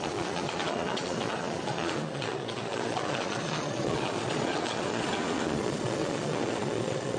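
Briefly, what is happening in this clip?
Aluminum walking floor of a trailer running: the slats slide and clack in a steady, continuous clatter of knocks, with a wavering hum underneath.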